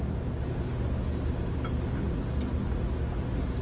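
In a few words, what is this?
background hum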